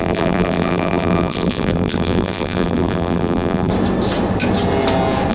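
Dark, steady low drone from a horror-film soundtrack with a few faint held tones, broken by several short, sharp clicks and creaks between about one and four and a half seconds in.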